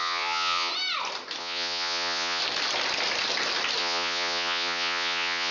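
A child's voice ends a line, then steady applause from many clapping hands starts about a second in and carries on.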